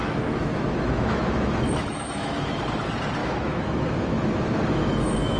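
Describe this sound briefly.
Doosan DX480LC excavator with a telescopic dipper working, its diesel engine and machinery running steadily in a dense, even roar.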